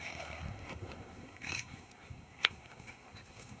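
English setter panting and snuffling, with one sharp click about two and a half seconds in.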